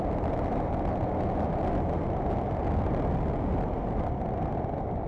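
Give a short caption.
An off-road vehicle's engine running hard along a dirt trail, with wind rushing over the microphone.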